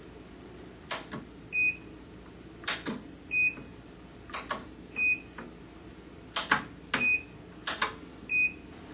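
Sunstone CD100SPM capacitive-discharge micro spot welder firing six lap welds in 3 mil stainless steel sheet through a pressure-actuated single-probe hand piece at 50 ws. Each weld is a sharp snap, followed under a second later by a short beep from the welder.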